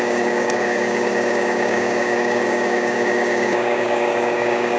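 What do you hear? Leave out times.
Mini lathe running: its motor and spindle give a steady whine made of several tones while a center drill in the tailstock chuck is fed into the spinning aluminum part.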